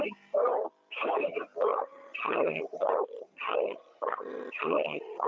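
Voices over a telephone line, thin and cut off in the highs, talking without a break, with a steady buzzing hum in the pauses between words.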